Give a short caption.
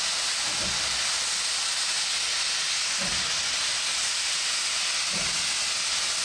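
Steam locomotive hissing loudly and steadily.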